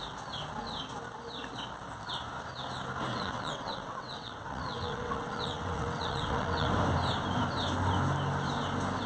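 Small birds chirping steadily, short high falling chirps about three a second, over faint background hiss.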